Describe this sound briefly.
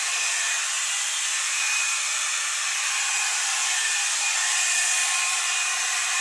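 Revlon One-Step Volumizer hot-air brush running on its low setting: a steady rush of air with a thin high whine from the motor, unbroken throughout.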